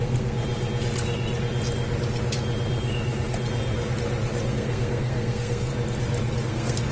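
A steady low engine hum with a fast flutter. Faint clinks and trickles come from a ladle being lifted and poured back into a large aluminium stew pot.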